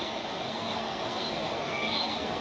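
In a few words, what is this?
bird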